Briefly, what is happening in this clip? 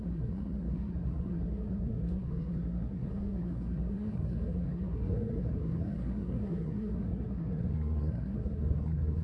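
Steady drone of a hybrid city bus's drivetrain heard from inside the cabin, with a constant low hum.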